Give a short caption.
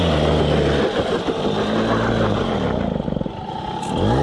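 Peugeot 103 moped's two-stroke engine revving.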